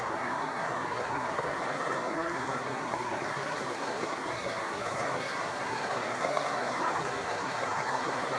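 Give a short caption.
1-inch-scale ride-on miniature train rolling along its track: a steady noise of the cars' wheels running on the rails.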